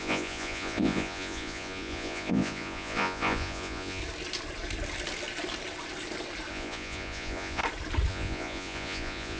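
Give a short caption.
Water trickling and splashing, with scattered light knocks and clicks.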